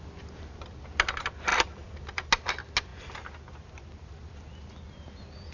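A quick, irregular run of about ten sharp clicks and light knocks lasting about two seconds, then stopping.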